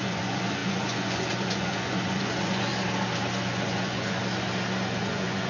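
Steady low electric hum from a running household appliance motor, unchanging throughout, with a few faint light ticks.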